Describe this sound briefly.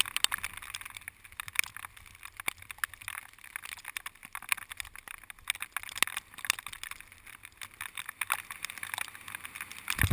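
Bicycle ride on rain-soaked pavement: a steady hiss of tyres on the wet road, with many small crackles and taps.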